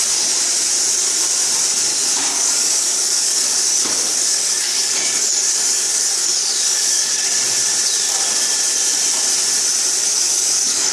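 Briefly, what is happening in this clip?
Automatic carton erecting, case packing and sealing line running: steady machine noise with a constant high hiss, and scattered clicks and knocks as the mechanisms cycle and cartons move along the conveyors.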